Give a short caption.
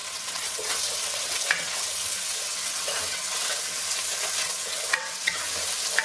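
Rice frying with diced tomato and sofrito in oil in a pot, sizzling steadily while a wooden spoon stirs it.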